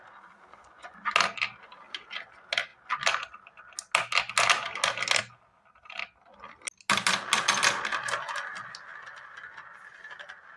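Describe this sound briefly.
Marbles rolling around a plastic spiral-funnel marble run.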